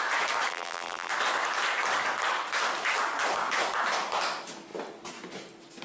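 Audience applauding. It dies down about four and a half seconds in, leaving a few scattered claps.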